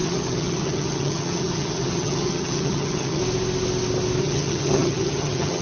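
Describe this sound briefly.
Passenger canal boat's engine running at a steady cruise, a constant drone with a steady hum, over the hiss of wind and water.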